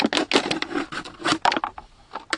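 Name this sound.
stones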